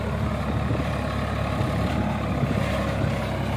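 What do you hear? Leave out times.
Sonalika tractor's diesel engine pulling a loaded trolley at low speed, growing louder as it approaches.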